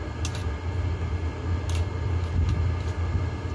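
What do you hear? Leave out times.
Spoon clinking against a bowl of noodle soup during eating: about a dozen light, sharp clicks at irregular moments over a steady low hum.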